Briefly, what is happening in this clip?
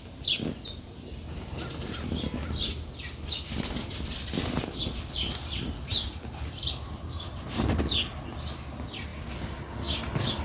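Small birds chirping in short, high notes scattered throughout.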